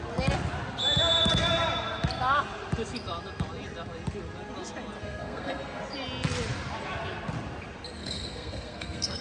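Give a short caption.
Volleyball being played on an indoor court: a run of sharp hits and bounces of the ball, short high squeaks of sneakers on the floor, and players calling out.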